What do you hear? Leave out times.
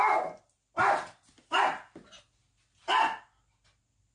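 A dog barking.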